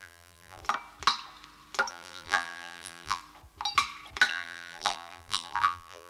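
Rainwater dripping from a leaking roof into metal buckets and pails: irregular sharp plinks, each ringing briefly, about two a second, starting about a second in.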